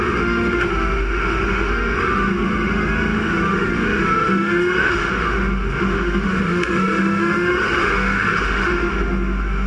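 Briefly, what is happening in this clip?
Sportsman stock car engine heard from inside the cockpit, running loud and steady at low speed, its pitch rising and falling a little with the throttle.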